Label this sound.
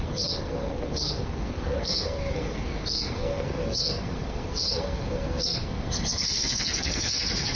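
bird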